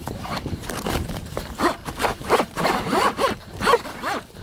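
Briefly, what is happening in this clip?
An electric dirt bike's tyre scrabbling and scraping on loose stones on a steep climb, with short rising-and-falling whines from its motor under the grinding.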